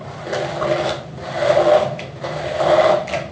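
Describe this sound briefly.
Hairbrush strokes through long, tangled hair.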